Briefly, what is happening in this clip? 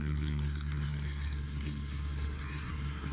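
Stinson Reliant's nine-cylinder Lycoming radial engine and propeller at take-off power as the aircraft runs past and lifts off.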